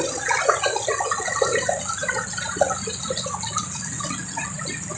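Small rocky mountain stream gurgling and trickling over stones: a continuous, irregular patter of little bubbling notes over a low steady rush.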